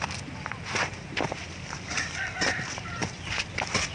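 A hoe blade chopping and scraping into dry, hard soil to fill a planting hole: a series of short sharp knocks, the loudest about one and a half seconds in.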